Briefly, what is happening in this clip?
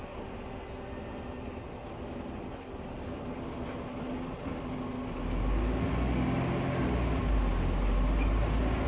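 Interior sound of a SOR NB12 city bus with an Iveco Tector six-cylinder diesel and ZF automatic gearbox, heard from the passenger cabin.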